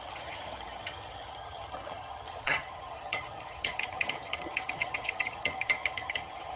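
Light, irregular clinks and ticks of an acid brush and a small cassette-deck part knocking against a glass bowl as the part is scrubbed clean, with one sharper clink a few seconds in.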